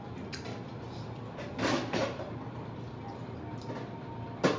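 A few sharp clicks and knocks in a small room, with a brief scraping rustle about one and a half seconds in and a single sharp knock near the end.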